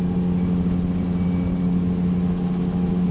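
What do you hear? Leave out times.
Gyroplane's engine and propeller running steadily in cruise, with a constant low drone.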